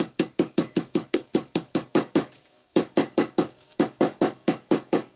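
A wooden rolling pin pounding a chicken thigh fillet through a thick plastic bag on a table, flattening it, in quick even knocks of about six a second. The knocks come in two runs with a short break near the middle.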